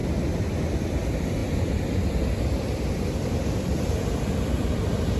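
Water pouring over a low concrete weir: a loud, steady rush, heaviest in the low range.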